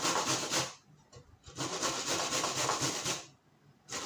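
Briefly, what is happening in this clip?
A carrot being grated on the fine side of a metal box grater: quick, rhythmic rasping strokes in three runs.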